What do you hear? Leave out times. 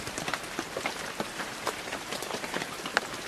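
Steady rain falling: a continuous hiss with many separate raindrop ticks at random.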